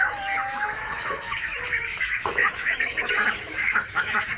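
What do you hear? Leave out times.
A flock of ducklings peeping steadily in many short high chirps.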